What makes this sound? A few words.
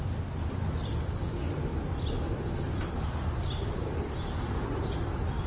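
peafowl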